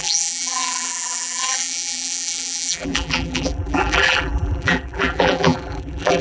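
Milling machine spindle starting up with a rising whine and running steadily, then stopping abruptly about three seconds in. Irregular clicks and knocks follow as the workpiece is handled in the vise.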